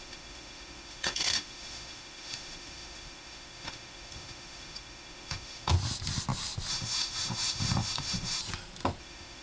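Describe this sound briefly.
Scattered clicks and knocks of a plastic stamp positioning tool and card stock being handled on a desk.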